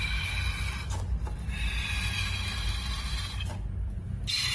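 Slime and air forced out through the snipped neck of a hand-squeezed rubber balloon, making a thin pitched squeal in two long stretches broken about a second in. A louder hiss starts near the end.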